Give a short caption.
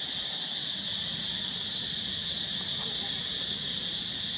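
Steady, high-pitched chorus of insects, unbroken and even, over a low steady hum.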